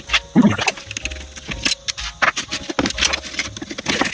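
Light clicks, taps and scrapes of a screwdriver working the screws of a small power supply's metal housing, then the plastic cooling fan being worked out of it. A short low vocal sound about half a second in.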